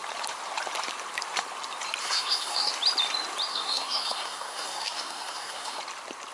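Water lapping and small splashes around a wading angler, with many short ticks and clicks. A bird chirps a short run of high notes about two seconds in.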